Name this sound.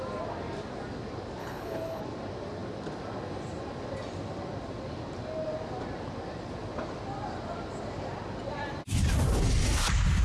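voices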